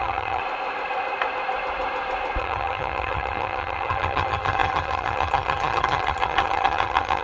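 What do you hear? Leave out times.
Craftsman wood lathe running with a steady motor whine.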